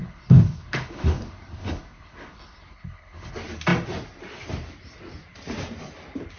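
Dog nosing and pawing under a shaggy rug to hide a rib bone: a series of dull knocks and bumps among soft scuffling, the loudest about half a second in.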